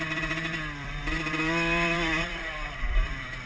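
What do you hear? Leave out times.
Dirt bike engine heard from the rider's helmet, revving up and easing off again and again as the bike accelerates and shifts.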